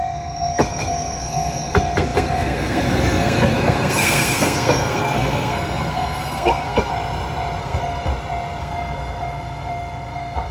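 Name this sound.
level crossing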